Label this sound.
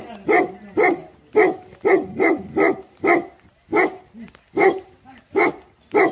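dog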